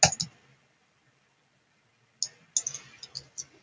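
A few faint, scattered clicks of a computer mouse and keyboard, one soon after the start and a small cluster of quick clicks in the last second and a half. Otherwise near silence.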